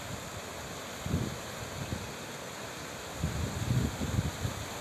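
Brown floodwater rushing in a fast torrent over mud and debris, a steady noise of water. Gusts of wind rumble on the microphone about a second in and again near the end.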